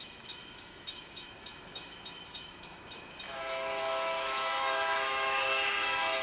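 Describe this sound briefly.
Locomotive air horn sounding a chord of several notes for a grade crossing.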